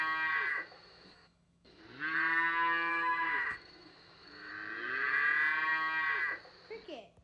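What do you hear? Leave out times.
Cow mooing: four long, drawn-out moos, the first already under way.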